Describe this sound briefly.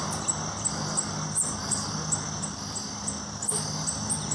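A small songbird sings in short bursts of rapid, high chirps, several times, over a steady buzz of crickets.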